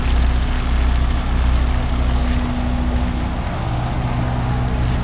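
The Ranger 85 sportfishing boat's engine running steadily under way, a low hum under a rush of wind and water noise. About two-thirds of the way through, the pitch of the hum shifts.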